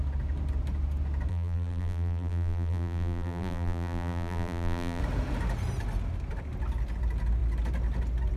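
Jeep engine and road noise heard from inside the cab while driving, a steady low drone that shifts a little lower about six and a half seconds in.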